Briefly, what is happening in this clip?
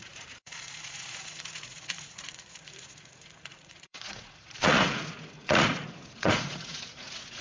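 A meat cleaver chopping a roasted chicken into pieces on a thick wooden chopping block.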